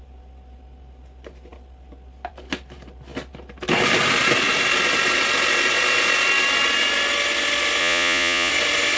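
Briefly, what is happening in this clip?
A few light clicks.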